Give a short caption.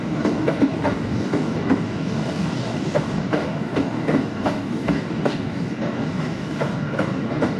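EF81 electric locomotive hauling an unpowered E531-series electric multiple unit slowly past, its wheels clacking over rail joints and points.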